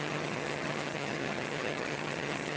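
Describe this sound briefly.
Heavy rain pouring down steadily: a dense, even hiss of a downpour.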